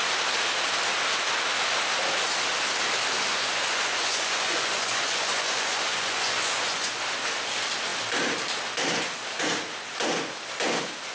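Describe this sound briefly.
Timber beams being struck to drive a Japanese kama tsugi (gooseneck) joint together.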